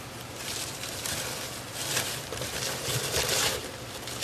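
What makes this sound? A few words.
moss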